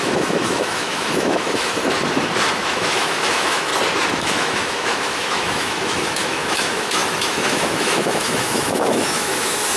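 Rajdhani Express hauled by a WAP-4 electric locomotive approaching at speed: a steady rushing rail noise with many wheel clicks, growing louder near the end.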